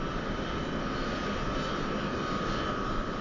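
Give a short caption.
Boeing C-17A Globemaster III's four Pratt & Whitney F117 turbofans running at taxi power.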